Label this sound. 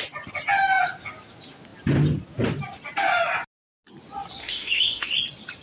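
rooster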